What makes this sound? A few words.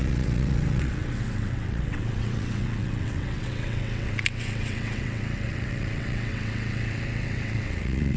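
engine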